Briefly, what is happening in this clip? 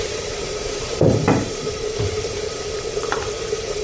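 Tomato-onion masala sizzling softly in a clay cooking pot.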